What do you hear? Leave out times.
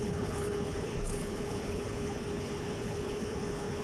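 Steady room hum from ventilation or air conditioning, with a few faint light clicks as long thin metal laparoscopic instruments are handled over a plastic tray.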